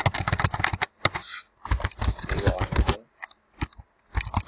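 Typing on a computer keyboard: rapid keystroke clicks in three quick bursts with short pauses between them.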